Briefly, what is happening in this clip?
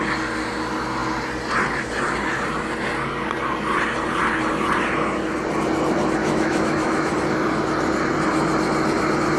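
Hand sanding an epoxy-coated seat with a foam sanding block and 80-grit paper: irregular scratchy strokes.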